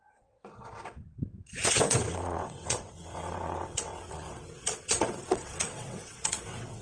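Two Takara Tomy Beyblade Burst tops ripcord-launched about two seconds in, then spinning in a clear plastic stadium with a steady low whir, clashing with sharp clacks many times.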